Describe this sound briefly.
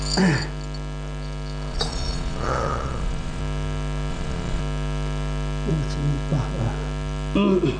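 Steady electrical mains hum with a few brief, scattered sounds over it.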